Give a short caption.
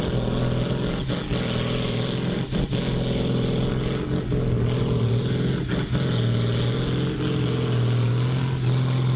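Ford pulling tractor's diesel engine running flat out and steady under heavy load as it drags a weight-transfer sled down the pulling track.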